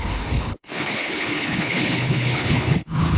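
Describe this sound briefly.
Oxy-fuel cutting torch hissing steadily as it burns into the steel pin boss of a JCB 3DX backhoe arm to cut out the worn bush.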